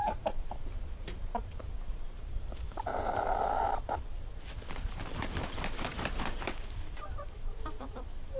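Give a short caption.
Backyard chickens clucking.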